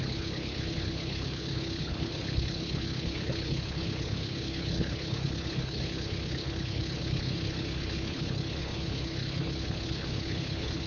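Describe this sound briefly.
A used 420 cc (13.5 HP) single-cylinder boat engine running steadily on LPG through a converter kit, pushing the boat along.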